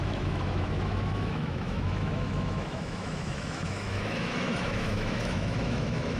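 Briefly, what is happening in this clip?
Mitsubishi L200 pickup engine running hard under load while its mud-terrain tyres spin and churn in deep mud, stuck in a rut and being pulled out on a tow line.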